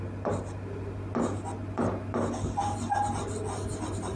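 Marker pen writing on a whiteboard: about five quick scratchy strokes and taps, with a short squeak about three seconds in.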